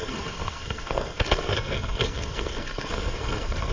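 Wind buffeting the microphone and water sloshing against a small boat's hull at sea, with scattered irregular knocks.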